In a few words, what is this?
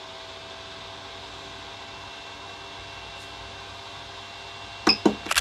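3D printer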